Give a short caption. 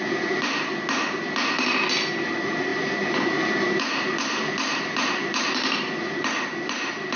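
Hand hammer striking red-hot steel on an anvil, drawing out the taper of a forged punch.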